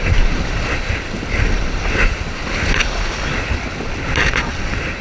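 Whitewater river rushing around a paddle raft as the crew paddles, with a sharp knock about three seconds in and two more close together near the end.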